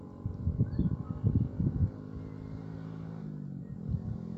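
An engine hums steadily in the background, with uneven low rumbles over it in the first two seconds and again briefly near the end.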